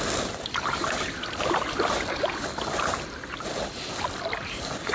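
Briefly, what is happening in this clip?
A kayak being moved through the water: irregular splashing and sloshing of water along the hull.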